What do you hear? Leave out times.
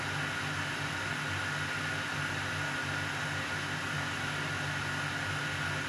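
A steady, unchanging hiss with a low hum underneath and a faint high tone; no separate calls, knocks or other events stand out.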